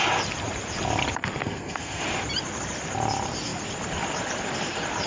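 Hippopotamus grunting a few times over a steady background hiss, with one sharp click about one and a half seconds in.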